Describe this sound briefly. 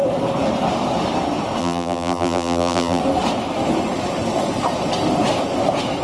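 Karlsruhe light-rail tram running along street track: a steady rumble of wheels on rail with scattered clicks and clatter.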